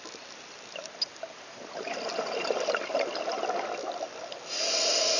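Scuba diver's regulator breathing underwater: exhaled bubbles gurgle from about one and a half seconds in, then a steady hissing inhale through the regulator starts about four and a half seconds in.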